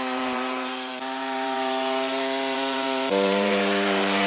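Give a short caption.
A 15 hp Kohler Command engine on a Scotts by John Deere hauler lawn tractor runs just after being started on starting fluid. It first gives a loud rapid chatter.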